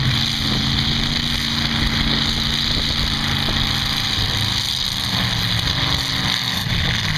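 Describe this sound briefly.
Engines of several demolition derby cars running together, a steady low drone with the pitch shifting a little as the cars push and manoeuvre.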